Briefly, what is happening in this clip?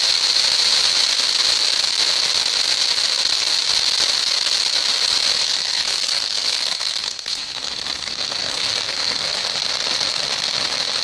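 World of Wonders ground fountain firework spraying sparks, a loud steady high hiss with crackle.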